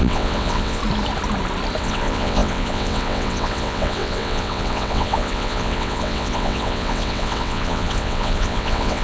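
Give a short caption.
Water running and trickling steadily, as from a stream or roadside channel.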